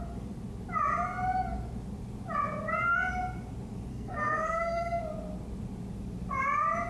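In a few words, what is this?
cat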